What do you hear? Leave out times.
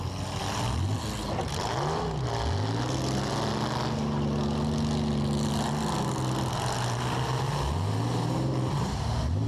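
Demolition derby car engine heard from on board, revved hard over and over.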